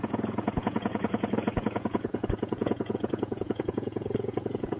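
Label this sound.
paramotor engine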